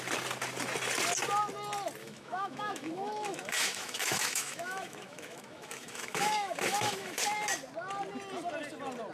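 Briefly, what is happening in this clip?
Steel longswords clashing against each other and striking plate armour in an armoured sword duel: irregular sharp metallic clangs, often several in quick succession, with voices in the background.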